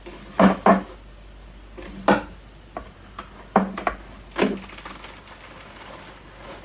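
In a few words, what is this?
drum carder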